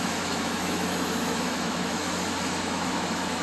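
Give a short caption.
Steady drone of a Megabus coach, engine and ventilation running together, heard from inside the cabin.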